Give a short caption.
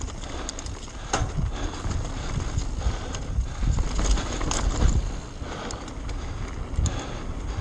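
Mountain bike riding fast down a dry dirt and gravel trail: tyres rolling and crunching over loose stones, the bike rattling and knocking over bumps, with wind buffeting the microphone.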